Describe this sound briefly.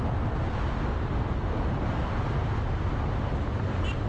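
Steady low rumble of wind and road noise from a vehicle moving through night traffic.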